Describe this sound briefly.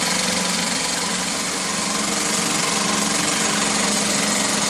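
Three small Meccano-style toy steam engines running together on live steam: a Mamod-made Meccano engine, its successor, and a vertical-boiler engine built in the old Meccano style. They make a steady, dense hiss.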